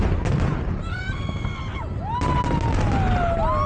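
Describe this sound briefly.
Fireworks display.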